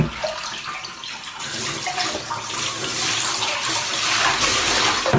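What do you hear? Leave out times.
Water poured from a plastic basin over a wet cat and splashing onto the bath surface as the shampoo is rinsed off.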